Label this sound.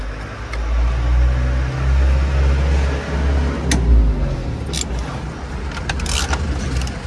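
ratchet wrench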